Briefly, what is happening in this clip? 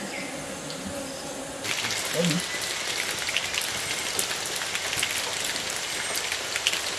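Light rain pattering in forest.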